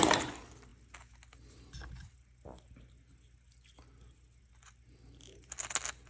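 One sharp knock at the start, then faint, scattered clicks and taps of small parts being handled on a workbench: a mini spring clamp and a screw being picked up and fitted together.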